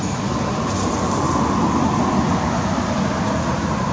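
Steady road traffic noise, a motor vehicle engine running, swelling slightly partway through.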